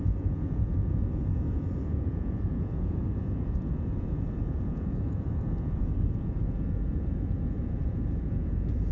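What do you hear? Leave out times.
Cabin noise of an easyJet Airbus A320-family jet airliner on its takeoff roll, heard from a window seat beside the wing. The engines at takeoff thrust give a steady heavy rumble with a faint whine over it.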